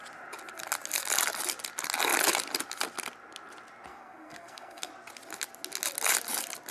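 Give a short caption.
Foil trading-card pack wrappers being torn open and crinkled by hand in irregular bursts.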